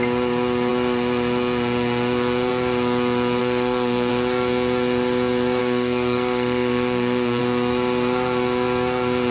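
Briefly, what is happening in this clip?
Steady electrical mains buzz: a low hum with many evenly spaced overtones that never changes.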